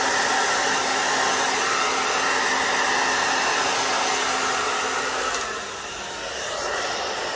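Hand-held hair dryer with a fabric-covered nozzle, running on its high fan setting with cool air, blowing wet acrylic paint across a canvas. A steady rushing of air that drops for about a second around six seconds in, then steadies again slightly quieter.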